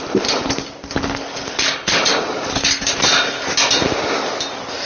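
Metal clinking and knocking from a pen gate and its latch being worked one-handed: a string of sharp strikes, the loudest in the middle, with a bright metallic ring.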